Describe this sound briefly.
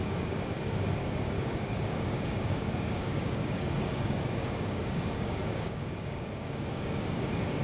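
Steady whirring hum of a passenger train standing at a station platform, with a couple of held tones in it, from its onboard equipment running.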